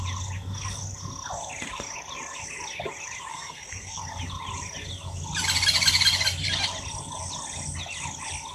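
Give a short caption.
Small birds chirping and calling.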